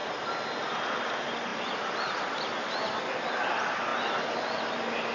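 Birds chirping, a string of short high calls about one and a half to four seconds in, over a steady low hum.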